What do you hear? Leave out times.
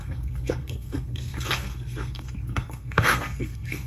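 Close-up chewing and mouth sounds of a man eating brisket stir-fry, with clicks and light scrapes of a plastic fork on a paper plate, over a steady low hum.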